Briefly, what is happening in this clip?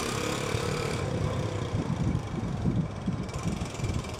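1986 Honda CT110 Trail's small single-cylinder four-stroke engine being kick-started cold.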